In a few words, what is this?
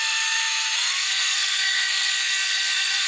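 mixer grinder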